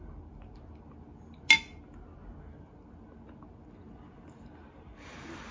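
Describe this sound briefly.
A spoon is set down against a ceramic plate with one sharp, ringing clink.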